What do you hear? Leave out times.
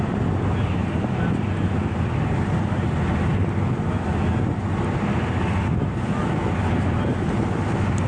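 Steady wind rumble buffeting the microphone over open water, with a constant wash of water and boat noise beneath it.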